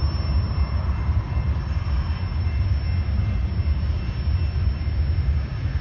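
Freight train's cars rolling along the track, a steady low rumble of wheels on rail as the rear of the train moves away.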